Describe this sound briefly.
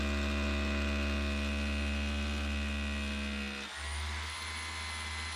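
Electric drill running steadily under load, boring into the grout between ceramic wall tiles to take wall plugs.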